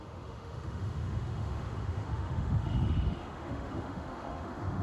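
Engine noise with a dense low rumble that builds in loudness, a high whine rising near the end, and a short beep about halfway through.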